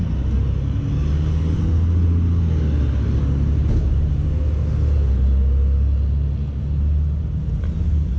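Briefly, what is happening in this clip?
City street traffic: a motor vehicle's engine rumbling low and close.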